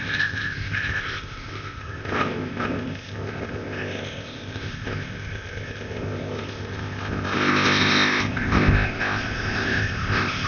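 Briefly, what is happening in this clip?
Motocross dirt bike engine revving up and falling back again and again as it runs the track, heard from a camera on the rider's helmet.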